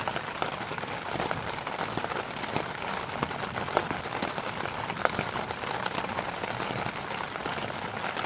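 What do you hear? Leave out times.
Steady rain falling: an even hiss with many sharp drop ticks scattered through it.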